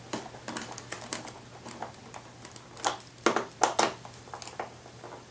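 Small screwdriver turning screws into the wing mount of a foam RC plane: a scatter of light, irregular clicks and ticks, a few louder ones in the middle, over a faint steady hum.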